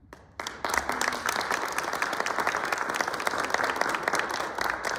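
Audience applauding: dense clapping breaks out about half a second in and carries on steadily.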